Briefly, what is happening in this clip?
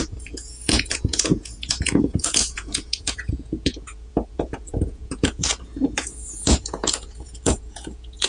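Irregular crackling and clicking as the adhesive pull tabs under a smartphone battery are pulled and the adhesive stretches and peels away.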